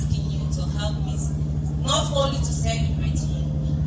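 A woman speaking into a microphone, her voice carried over a sound system, with a steady low hum underneath.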